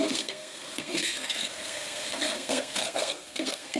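Metal slotted ladle stirring and scraping fresh tomato wedges and browned onions through hot oil in a large metal pot, over a steady sizzle, with a sharp clank of the ladle on the pot about a second in.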